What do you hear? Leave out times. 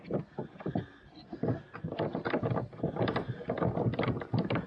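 Knocks, clicks and rattles of a kayak seat's metal frame and its clamp hardware being handled against the plastic kayak hull while the seat is unclamped from the gear track.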